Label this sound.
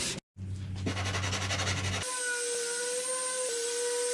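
orbital sander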